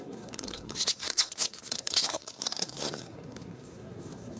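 Foil wrapper of a 2013 Topps baseball card pack crinkling and tearing open: a dense flurry of crackles lasting about three seconds, followed by softer rustling as the cards come out.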